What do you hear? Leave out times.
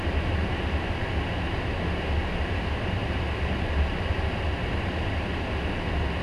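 Cockpit noise of a Boeing 777-300ER taxiing slowly in to its stand: a steady low rumble with faint steady hums over it, from the idling engines and air conditioning.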